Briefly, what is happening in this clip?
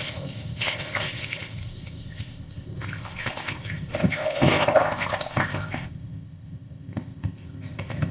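Milk pouring in a steady stream through a cheesecloth strainer into a pot, with a running, splashing sound.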